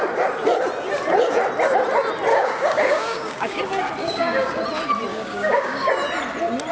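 Dogs yipping and whining over people talking in the background, a dense run of short, wavering cries.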